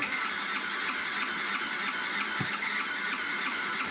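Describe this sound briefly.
Yamaha YZF R125's electric starter cranking its 125 cc single-cylinder engine with a steady whine.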